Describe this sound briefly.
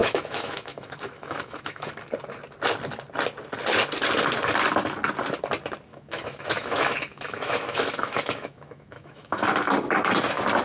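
Rummaging through small belongings: rustling, crinkling and light clattering of items being moved and searched through, in about four spells with short pauses between.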